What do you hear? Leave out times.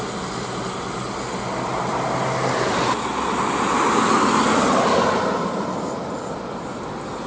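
Heavy diesel trucks and cars passing on a busy road: engine drone and tyre noise that swells as each vehicle goes by, several times.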